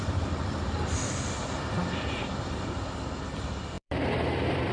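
Heavy road vehicle running on the highway: a steady low engine rumble mixed with road noise. The sound cuts out for a moment about four seconds in, then resumes.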